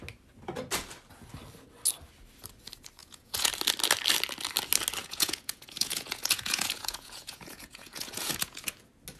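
Foil wrapper of a 2020 Panini Prizm football card pack being handled with a few light rustles and taps, then torn open and crinkled about three and a half seconds in.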